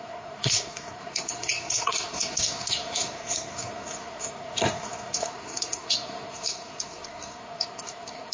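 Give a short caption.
Small brass parts of antique binoculars being handled and unscrewed by hand.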